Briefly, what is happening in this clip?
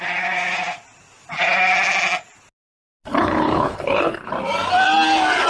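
A series of separate animal call recordings, one after another with short gaps.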